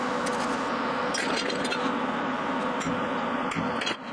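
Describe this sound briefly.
Shop machinery running steadily, with scattered light metal clicks and taps.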